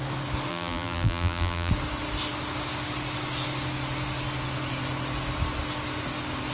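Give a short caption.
A motor running steadily with a low hum, under a light hiss, with a few irregular low thumps standing out now and then.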